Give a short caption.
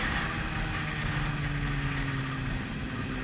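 Sport motorcycle engine heard from on board, cruising at low speed with its pitch slowly rising and falling as the throttle is eased on and off, over steady wind rush on the microphone. Other motorcycles in a dense pack run alongside.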